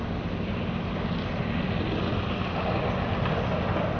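Steady low engine drone of ships passing on the river, with a rushing noise over it that swells a little about three seconds in.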